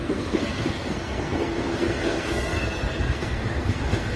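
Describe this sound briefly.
Double-stack intermodal container cars of a Norfolk Southern freight train rolling past close by: a loud, steady rumble of steel wheels on rail, with clicks over the rail joints and some wheel squeal.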